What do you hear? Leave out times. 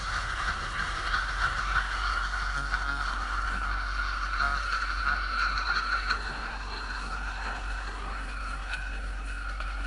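Märklin H0 model trains running on the track: a steady motor whine with the rattle of wheels on the rails. The whine grows louder as a model steam locomotive passes close.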